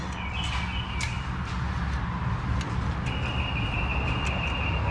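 Steady low background hum, with a thin, high, steady tone coming in about three seconds in and a faint tick near the end.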